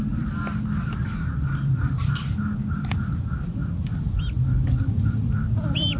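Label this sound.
bird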